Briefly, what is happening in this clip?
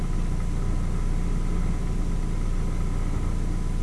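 A steady low hum, with four sharp light clinks of a utensil against a bowl spread through it.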